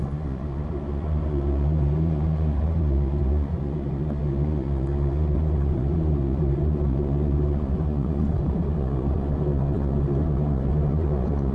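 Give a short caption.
Steady low rumble of road and engine noise inside a moving car's cabin at motorway speed, swelling slightly a few times, with a few faint clicks.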